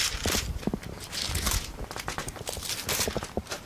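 Thin Bible pages being leafed through to find a passage: a run of short papery rustles and soft ticks.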